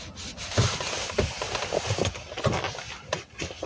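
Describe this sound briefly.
Handling noise from a phone being moved around and repositioned: rubbing and scraping against the microphone, with many irregular clicks and knocks.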